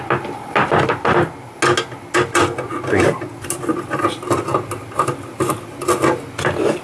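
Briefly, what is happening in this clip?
Scattered clicks and clinks of metal hand tools: nut drivers being handled and turned on the small nuts that hold a metal cover plate down on a circuit board.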